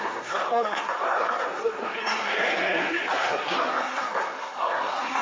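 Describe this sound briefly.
Table tennis balls clicking against bats and tables in a large hall, many quick sharp ticks at an irregular rhythm, with players' voices in the background.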